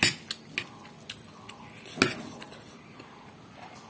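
Eating noodles with a fork: a series of sharp clicks and taps of the metal fork against the plate, the loudest about two seconds in, between quiet chewing.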